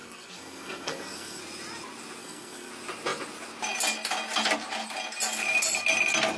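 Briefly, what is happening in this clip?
Metalworking shop sounds.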